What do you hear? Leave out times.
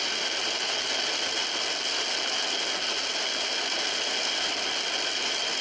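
Heavy rain drumming on the car's roof and windshield, heard from inside the cabin as a dense, steady hiss-and-patter.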